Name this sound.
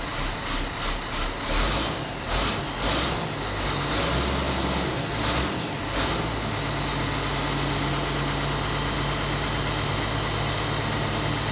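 tractor engine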